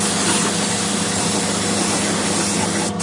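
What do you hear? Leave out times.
Compressed-air paint spray gun hissing steadily as it sprays paint.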